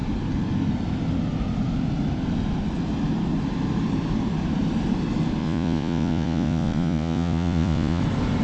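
Heavy diesel earth-moving machinery running with a steady low rumble, its pitch rising slightly near the end.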